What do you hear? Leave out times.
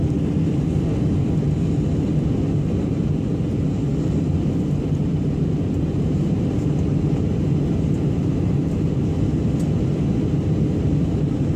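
Steady cabin noise of a jet airliner in flight, heard from a window seat over the wing: an even, low rumble and rush from the engines and the airflow.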